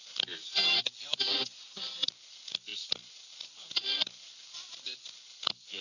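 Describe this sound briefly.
Paranormal Systems MiniBox Plus ghost box sweeping through AM radio stations.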